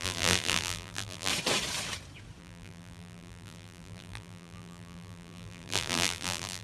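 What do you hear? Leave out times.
Rustling in dry leaf litter as a wild junglefowl rooster moves through it, in two bouts.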